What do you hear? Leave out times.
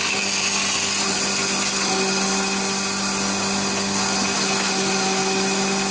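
Electric pulveriser (spice grinding mill) running steadily with a constant hum while cinnamon bark is fed into it and ground, a rough grinding noise laid over the hum.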